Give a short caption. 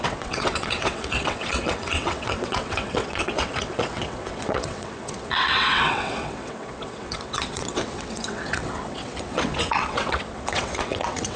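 A person eating: crunchy bites and steady chewing, with many small clicks and crackles from the food and mouth.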